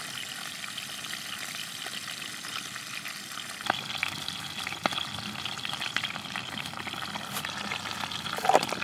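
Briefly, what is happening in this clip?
Fish frying in hot oil in a pan.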